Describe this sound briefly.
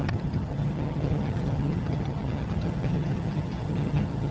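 Southern Class 377 Electrostar electric multiple unit running along the track: a steady loud rumble of wheels on rail with occasional sharp clicks.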